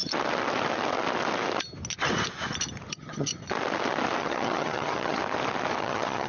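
Steady hiss of falling rain. About one and a half seconds in it is broken for nearly two seconds by quieter stretches with a few sharp clicks.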